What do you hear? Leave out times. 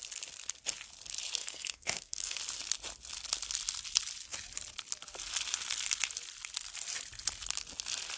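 Blue crunchy slime packed with small white beads, squeezed and stretched by hand, giving a dense, continuous run of crackles and pops with short lulls.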